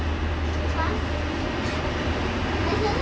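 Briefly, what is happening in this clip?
Inside a moving Roosevelt Island Tramway cabin: a steady low hum with passengers' voices, children's among them, talking and calling in the background.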